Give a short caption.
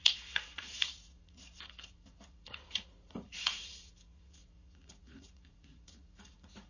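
Hands creasing and smoothing a folded sheet of tissue foil paper: irregular paper rustles and swishes with a few sharp crinkles.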